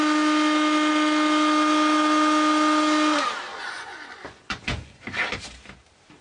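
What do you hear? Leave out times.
Electric heat gun running: a steady motor hum with a rush of air, shrinking heat-shrink tubing over the soldered wire joints of a microwave turntable motor.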